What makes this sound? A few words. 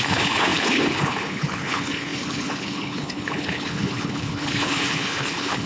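waves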